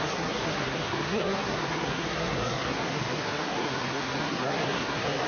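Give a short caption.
Steady outdoor background noise, an even rushing hiss with no distinct events, with a few faint short high chirps.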